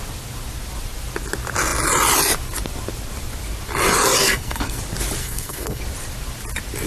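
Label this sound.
leather cutting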